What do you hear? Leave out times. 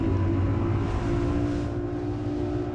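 Bass boat outboard motor running at speed with a steady pitch, under heavy wind buffeting on the microphone and rushing water.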